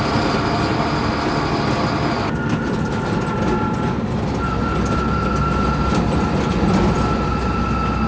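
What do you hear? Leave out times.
Military cargo truck driving, heard from the canvas-covered cargo bed: a steady engine and drivetrain rumble with a steady high whine over it.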